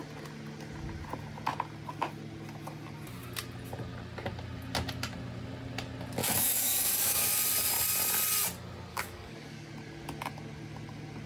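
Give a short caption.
Small clicks and light knocks of plastic parts and wires being handled.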